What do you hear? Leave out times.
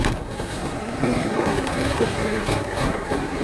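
Arrma Mojave 6S RC truck's electric motor and drivetrain whining, the pitch rising and falling again and again with throttle, over tyre and chassis noise on rough dirt and grass, with a few sharp knocks from bumps.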